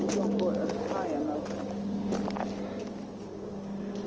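Footsteps on a dry woodland earth path, with a few sharp twig-like clicks, over a steady low hum.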